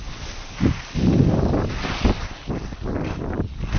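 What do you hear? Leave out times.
Wind buffeting the microphone and skis hissing and scraping over packed snow during a downhill run, rising and falling in gusts.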